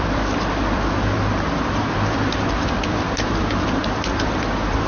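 Light clicks and taps of a knife and hands at a wooden cutting board while ground chorizo is cut and rolled into a ball, over a steady faint hiss; the sharpest click comes a little under three and a half seconds in.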